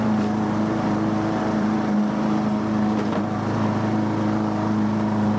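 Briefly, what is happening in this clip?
Riding lawn mower's Briggs & Stratton engine running steadily under mowing load, a constant drone with no change in speed.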